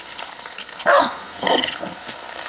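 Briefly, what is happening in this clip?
Tibetan Spaniels barking in play.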